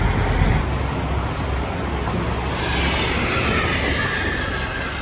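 Steady rumbling background noise with wind buffeting the microphone; a higher hiss joins about three seconds in.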